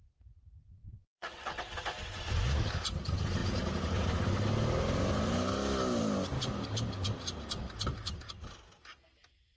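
1992 Jeep Comanche engine cranked and catching on gasoline poured straight into the intake, since it has no working fuel tank. It starts about a second in and runs briefly, with one rev that rises and falls, then a string of sharp pops as it dies away near the end.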